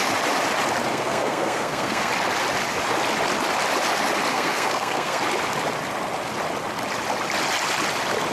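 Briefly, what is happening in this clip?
Atlantic Ocean waves breaking and washing up a beach.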